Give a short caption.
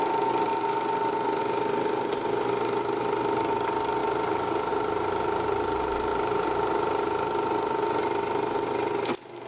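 Eumig S 932 Super 8 sound projector running: a steady mechanical whir and hum from its motor, fan and film transport.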